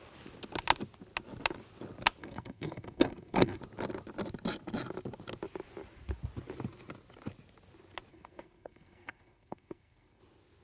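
Rapid, irregular small clicks and taps of a screwdriver and screws being handled while the screws are taken out of a car's cabin air filter access cover under the dash. The clicks are busiest in the first several seconds and thin out near the end.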